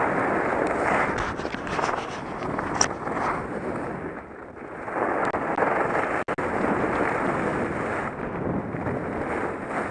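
Wind rushing over a helmet-mounted camera's microphone as a skier glides downhill on snow, easing a little about halfway through, with a very brief dropout in the sound just after.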